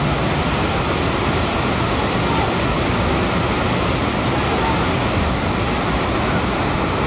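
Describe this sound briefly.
Fast muddy floodwater rushing, a loud steady wash of water noise.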